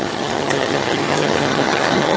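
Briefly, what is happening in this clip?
O gauge tinplate model train running on tinplate track, its wheels rumbling on the metal rails.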